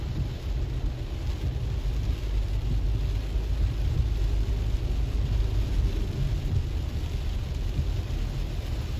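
Heavy rain beating on a moving car's windshield and roof, heard from inside the cabin, over a steady low rumble of the car driving on the wet road.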